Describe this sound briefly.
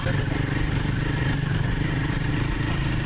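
Royal Enfield Himalayan 450's single-cylinder engine running steadily, with the radiator cooling fan switched on as the engine runs hot.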